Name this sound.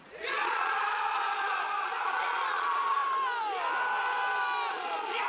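crowd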